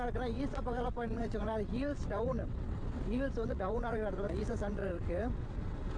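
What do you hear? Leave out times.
A person's voice runs on almost without a break, its pitch rising and falling, over the steady low rumble of a motorcycle on the move.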